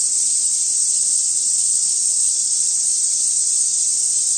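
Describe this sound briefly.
Cicadas in chorus: a steady, unbroken high-pitched hiss.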